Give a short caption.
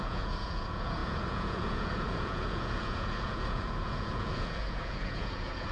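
Rental go-kart engine running at racing speed, its note rising and falling gently as the kart laps, under a heavy, steady rumble of wind on the onboard camera's microphone.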